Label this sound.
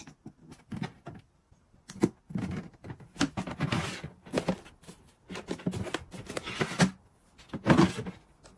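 plastic packaging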